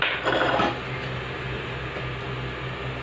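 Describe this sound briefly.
Small steel bowl clinking and knocking against a cooking pan as jaggery is tipped and tapped out of it into the gravy, a handful of scattered knocks over a steady low hum.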